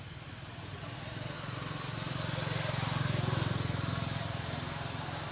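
A motor vehicle passing by: a low engine hum that swells to its loudest a little past the middle and then fades away.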